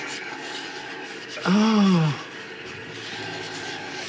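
Leather work gloves rubbing and scraping against a pit-fired ceramic bowl as it is turned in the hands. About halfway through, a man makes one drawn-out vocal sound that rises and then falls in pitch.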